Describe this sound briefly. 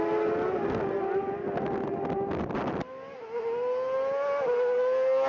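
Racing motorcycles passing one after another at high revs during an Irish road race. The engine note climbs through the gears and drops away as each bike goes by.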